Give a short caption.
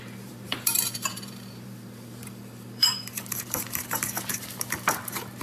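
Metal fork stirring thick batter in a ceramic bowl, its tines clinking and scraping against the bowl in quick, irregular taps. A steady low hum runs underneath.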